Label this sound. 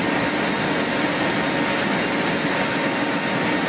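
aircraft engine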